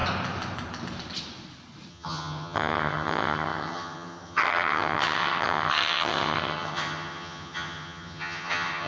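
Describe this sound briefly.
Table tennis rallies: the ball clicking back and forth off the paddles and a Stiga table, each hit ringing on briefly in the hard-walled room. The rallies pause a few times between points.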